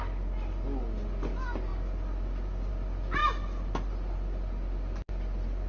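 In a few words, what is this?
ambience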